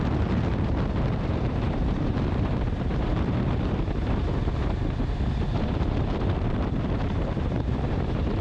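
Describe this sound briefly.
Steady wind rushing over the microphone of a Honda CB650R motorcycle at road speed, with the bike's engine running under it.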